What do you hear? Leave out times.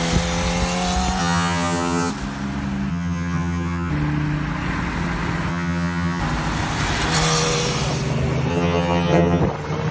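Yamaha inline-four sport bike running at a steady cruise.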